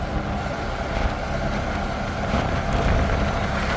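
Auto-rickshaw engine running steadily under way, with road noise, heard from on board.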